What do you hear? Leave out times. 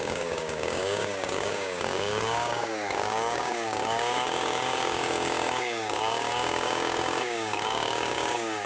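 Soviet Druzhba-4 single-cylinder two-stroke chainsaw started for the first time after long storage: a few short bursts as it is pulled over.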